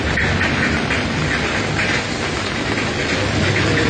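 Steady hiss of light rain falling on standing water and wet ground.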